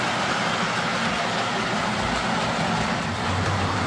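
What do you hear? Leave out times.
OO gauge model diesel multiple units running on DC track, their small electric motors whirring steadily, with faint clicks from wheels crossing rail joints and points.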